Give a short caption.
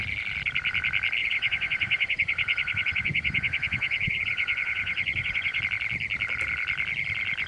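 Great Plains toad calling: one long, rapid, unbroken trill.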